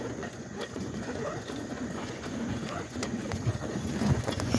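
Bicycle with nearly flat tyres rolling on asphalt, heard through a handheld phone: a steady low rumble of tyres and wind with scattered faint clicks and rattles.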